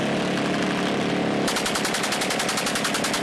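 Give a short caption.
Sustained fully automatic machine-gun fire.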